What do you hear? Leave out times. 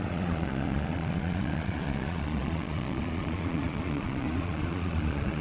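MBTA Green Line light-rail train running, a loud steady rumble with a low hum.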